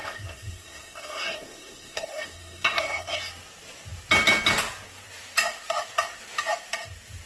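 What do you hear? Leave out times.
A metal spoon scraping and clinking against a cast-iron skillet as diced bell peppers and onions are stirred and sauteed in butter, with a sizzle underneath.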